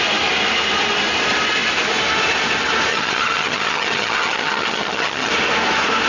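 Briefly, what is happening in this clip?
Steam-powered sawmill running: the large circular head saw spins with a ringing whine while the log carriage's gearing clatters with rapid clicking.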